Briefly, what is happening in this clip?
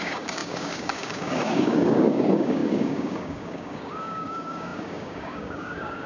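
Wind buffeting the microphone of a camera riding a chairlift, coming in gusts.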